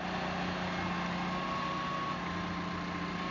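Sokhi Hydro Sopper, a ride-on sponge-roller machine that soaks water off cricket grounds, running steadily as it drives across the grass, with a steady hum and a thin whine that comes in about half a second in.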